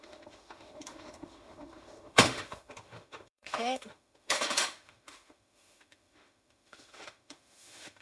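Stampin' Up Cut & Emboss machine being hand-cranked with a plate stack and thick 3D embossing folder rolling through: a low, steady grinding for about two and a half seconds, then one sharp, loud knock. A brief rustle and scrape of plates and cardstock follows a couple of seconds later.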